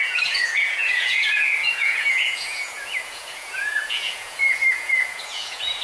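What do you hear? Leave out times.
Birds chirping busily, many short calls overlapping in clusters, over a faint steady high hiss.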